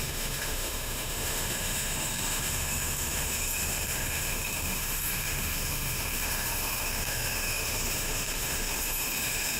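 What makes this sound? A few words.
sand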